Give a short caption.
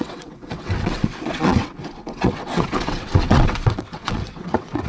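Hands unpacking and handling packaging and RC car parts: irregular knocks, clicks and rustling.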